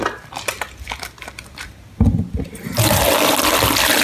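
Soapy lathered hands squishing and rubbing together with soft wet clicks. A low thump comes just after two seconds, and about three seconds in a tap starts running in a steady rush of water into the sink.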